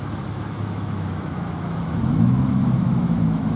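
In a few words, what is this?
traffic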